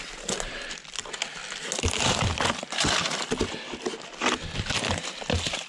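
Dry, splintered wood at a broken tree stump crackling and snapping as a gloved hand pulls at the splinters, with irregular sharp cracks over a rustle; the wood is rotten and falling apart.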